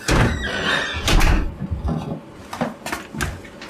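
A door being shut: a thump just after the start, then a louder bang about one and a half seconds in, followed by a few lighter knocks.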